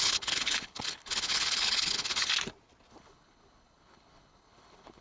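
Two steady stretches of hissing, rasping surface noise on the barbecue's masked-off metal side panel, each about a second and a half long with a short break between. The sound stops a little before the halfway point.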